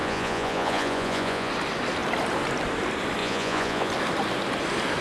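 Choppy shallow sea water washing and lapping in a steady, even wash.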